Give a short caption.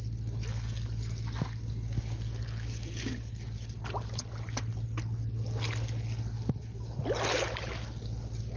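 Water sloshing and splashing as someone wades through a shallow canal.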